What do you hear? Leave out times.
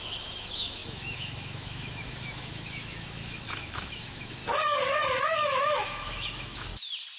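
Forest ambience with bird calls and a steady high drone, broken by cuts between clips.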